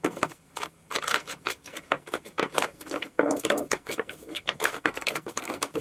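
Makeup tubes, bottles and compacts being picked up and set down on a tabletop: a quiet, irregular run of light clicks and taps.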